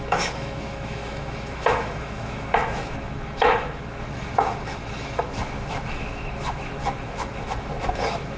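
Chef's knife chopping tomato on a wooden cutting board while dicing it into small cubes. A few separate sharp knocks of the blade on the board come about a second apart, then from about halfway the cuts turn quicker and lighter.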